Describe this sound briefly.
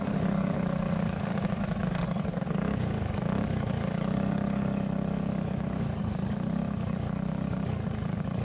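Small single-cylinder four-stroke clone engine of a racing go-kart, heard close up from the kart itself, running steadily as the kart slows down after the finish.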